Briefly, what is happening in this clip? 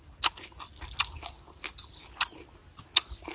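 A person chewing and crunching grilled fish and fresh lettuce: many short, sharp crunches and mouth clicks in an uneven rhythm.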